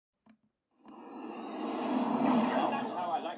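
Film soundtrack played from a screen and picked up by a phone: a loud roar of noise swells in from about a second in, with a voice breaking through near the end.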